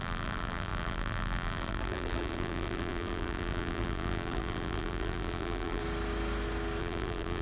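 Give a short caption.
A Honeywell 1600-watt portable inverter generator's small engine running steadily.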